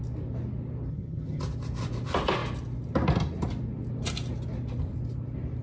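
Kitchen knife knocking on a cutting board as a red onion is cut: a few separate sharp knocks, the loudest a quick pair about two seconds in, over a steady low hum.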